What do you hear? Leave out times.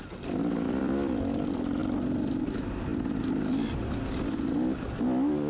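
Two-stroke enduro dirt bike engine running under load, its pitch rising and falling with the throttle as it is ridden.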